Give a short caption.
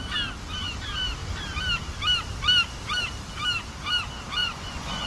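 A flock of birds calling over a steady low rumble of wind and surf.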